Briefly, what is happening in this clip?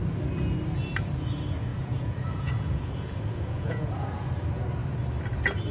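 Calpeda electric water pump running with a steady low hum.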